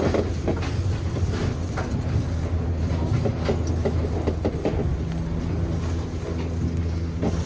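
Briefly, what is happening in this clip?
Detachable gondola cabins rolling through the lift terminal: a steady low machine hum with irregular clacks and knocks as the cabins move along the station's rails and rollers.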